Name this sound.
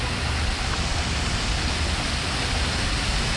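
rushing water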